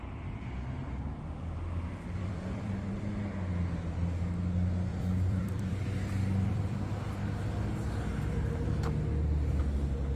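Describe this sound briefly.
Steady road and tyre noise of a car driving, a low drone that swells and eases.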